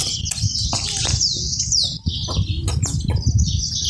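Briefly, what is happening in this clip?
Many small birds chirping together: a dense, unbroken run of high chirps and quick downward-sweeping calls, over a low rumble.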